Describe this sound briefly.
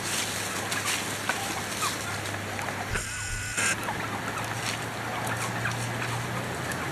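Wild turkeys foraging in dry leaf litter: scattered faint rustles and pecking clicks over a steady low hum.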